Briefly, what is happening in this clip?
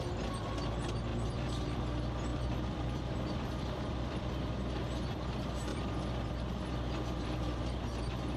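MTZ-80 tractor's four-cylinder diesel engine running steadily under load as it pulls two loaded grain trailers, heard from inside the cab, with constant rattling of the cab and its fittings as it bumps along.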